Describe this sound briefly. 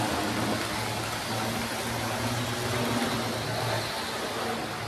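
Tri-ang Hornby 00-gauge model trains running on the layout: a steady electric motor hum with the rumble of wheels on track, the hum dropping out briefly now and then.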